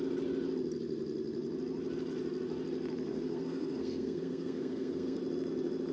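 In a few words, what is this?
RC car motor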